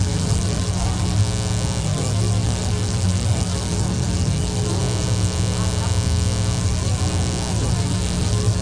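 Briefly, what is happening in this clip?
Loud steady electrical mains hum with a buzzy edge, running unbroken.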